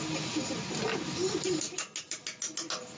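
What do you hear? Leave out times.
A hand ratchet with an Allen-head socket clicking in a quick, even run of about nine clicks.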